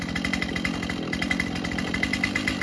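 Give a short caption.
Large two-stroke chainsaw running continuously at high revs, holding a fairly steady pitch with slight dips.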